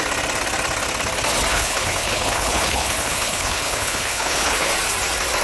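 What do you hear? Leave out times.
Isuzu 6UZ1 straight-six turbo diesel idling, heard close up in the open engine bay, with a couple of brief louder swells.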